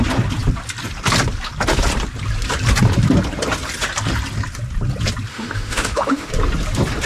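Sea water splashing and lapping against the hull of an outrigger boat, irregular and uneven, with one sharp louder knock about three seconds in.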